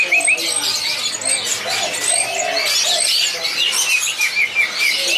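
Several caged songbirds singing at once, leafbirds among them, in a dense mix of chirps and whistles. Quick runs of short repeated notes stand out at the start and again just past the middle.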